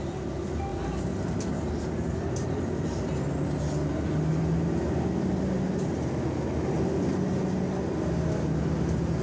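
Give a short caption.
Interior of a 2002 New Flyer D40LF diesel bus under way.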